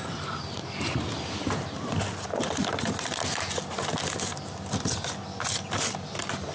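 Scattered, irregular light clicks and knocks of handling, as a phone camera is moved in close over a plastic kayak hull.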